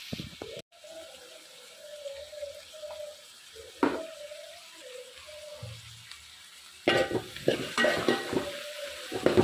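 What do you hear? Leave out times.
Chopped shallots, coconut pieces and curry leaves sizzling in oil in a metal pan.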